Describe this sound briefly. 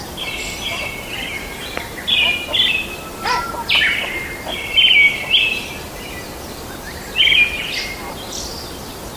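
Brood of young chicks peeping around a mother hen.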